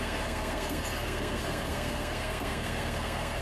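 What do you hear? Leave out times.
Steady mechanical hum of locomotives running at a station as an ED90 rack electric locomotive creeps up to couple onto the train.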